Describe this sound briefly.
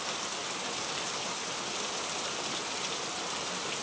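Steady rain falling on a surface: an even, unbroken hiss with faint scattered drop ticks.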